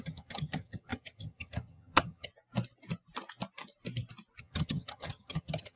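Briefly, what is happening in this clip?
Typing on a computer keyboard: quick runs of key clicks with short pauses between words and phrases as a comment is typed out.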